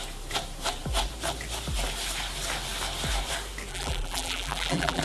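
Wire whisk beating eggs with sugar in a glass bowl by hand: the tines scrape through the mixture and clink against the glass in quick, uneven clicks, several a second.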